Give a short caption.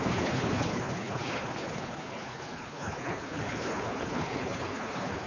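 Sea surf washing against a rocky shore.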